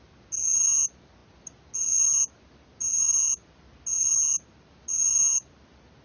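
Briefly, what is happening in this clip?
Ground cricket Dianemobius nigrofasciatus (알락방울벌레) singing at 28 °C.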